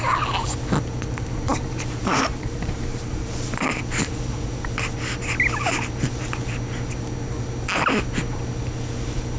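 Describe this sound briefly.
Newborn baby's small grunts and squeaks, short and scattered, a few of them rising and falling in pitch, with a steady low hum underneath.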